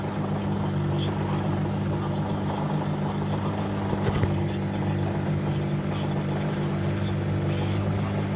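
A Cornish Crabber sailing boat's inboard engine running steadily under way, a constant drone. There is one short knock about four seconds in.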